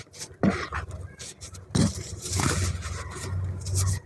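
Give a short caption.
Hands squeezing, rubbing and crumbling dry blue powder in a plastic tub: an uneven crunchy scraping with a few sharp clicks.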